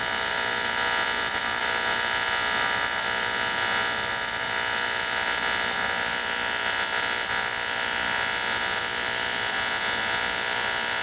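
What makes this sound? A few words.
welding arc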